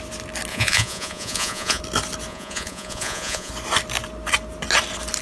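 Cardboard card-deck box being handled and its tuck flap pried open: scattered small clicks and scrapes of card stock, the sharpest click about half a second in.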